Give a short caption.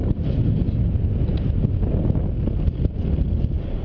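Wind rushing over the microphone of a camera on a tandem paraglider in flight: a steady low noise that swells and eases.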